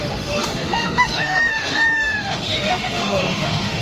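Many caged birds chirping and calling together. About one and a half seconds in, one long drawn-out call lasts about a second.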